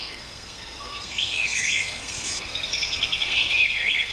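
Several birds calling and singing over one another: quick chirps, a fast even trill and short whistled notes that slide up and down, growing busier about one and a half seconds in.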